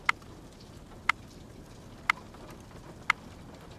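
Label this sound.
clock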